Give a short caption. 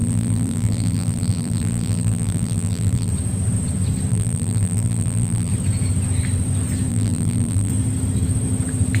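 Steady outdoor ambience of insects: a constant high-pitched insect drone over a low steady hum.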